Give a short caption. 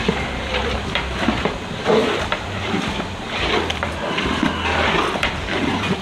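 Liquid sloshing and splashing in a large pot of mutton being cooked, with frequent clicks and knocks throughout. Voices talk in the background.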